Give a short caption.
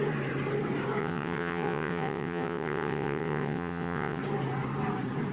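Unlimited hydroplane racing at speed: a steady engine drone.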